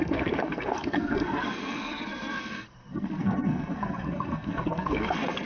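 Scuba diver breathing through a regulator underwater: rumbling, bubbling exhalations, with a hissing inhalation about one and a half seconds in and another near the end.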